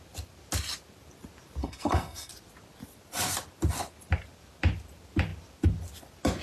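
An ink pad dabbed repeatedly onto a clear rubber stamp held on an acrylic block, making a series of light, uneven taps about two a second to ink the stamp.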